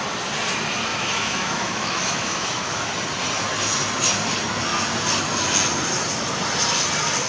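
Boeing 777-300ER's twin GE90-115B turbofan engines running steadily as the airliner taxis.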